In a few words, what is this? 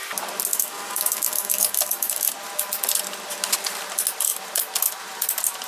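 ratchet strap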